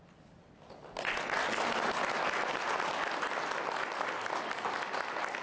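Audience applauding, breaking out suddenly about a second in and going on steadily, easing only slightly toward the end.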